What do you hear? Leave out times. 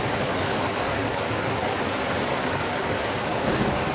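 Flash floodwater rushing in a muddy torrent down a street: a steady, dense rush of water.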